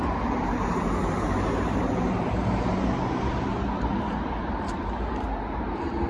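Road traffic: a steady hum of cars on a busy road, with one engine's note rising slightly near the end.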